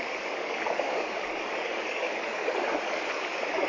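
Steady rush of running water in a mountain stream.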